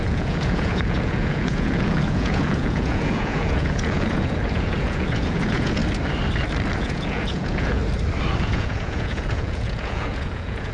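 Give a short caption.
Loud wind noise buffeting a GoPro camera's microphone.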